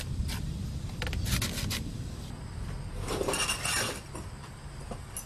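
Steel wire spokes of a Honda TMX 155 wheel hub clinking and rattling as they are pulled out and handled. There are several sharp clicks, and a short jangling rattle about three and a half seconds in.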